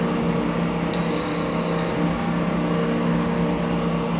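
Vertical lathe running, its table turning a clamped stack of steel plates: a steady machine hum with a constant whine.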